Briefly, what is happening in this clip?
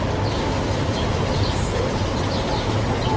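Small birds chirping and twittering continuously.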